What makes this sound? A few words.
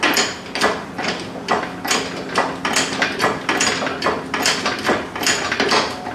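engine hoist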